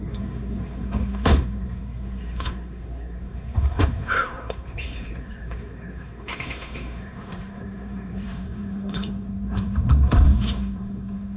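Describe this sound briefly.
Steady low hum in a small room, with rustling from a phone being handled and moved.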